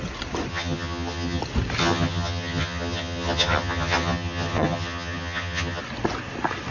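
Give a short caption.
Small pig eating an ice lolly: scattered short wet smacking and chewing sounds.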